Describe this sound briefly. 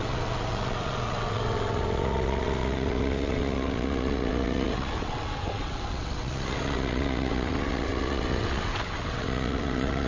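Moto Guzzi V7 Classic's air-cooled transverse V-twin running under way.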